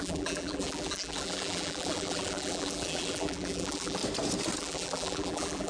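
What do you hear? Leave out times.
Paper takeaway bags and food wrappers rustling and crinkling in irregular bursts as food is handled, over a steady low hum.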